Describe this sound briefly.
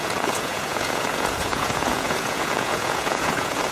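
Steady rain falling, heard as an even hiss dotted with many small ticks of drops striking close by.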